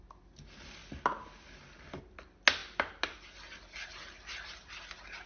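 A few sharp knocks, the loudest about two and a half seconds in, then a metal spoon stirring egg and coconut milk into flour in a plastic mixing bowl, a quick scratchy scraping rhythm.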